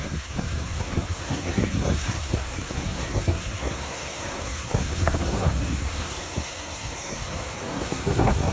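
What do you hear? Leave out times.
Typhoon-force wind blowing in repeated gusts and buffeting the microphone.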